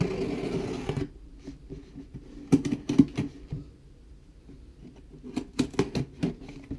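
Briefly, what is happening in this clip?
Cardboard shipping box being handled on a wooden desk: scattered knocks and taps.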